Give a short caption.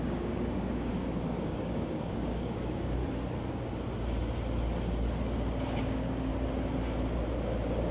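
Sumitomo S265 hydraulic excavator's diesel engine running steadily while it digs, its pitch shifting a little with the work, over the noise of passing expressway traffic.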